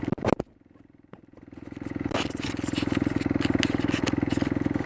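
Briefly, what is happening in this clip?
Kawasaki KX250F's single-cylinder four-stroke engine running steadily as the dirt bike is ridden, with scattered sharp knocks and rattles.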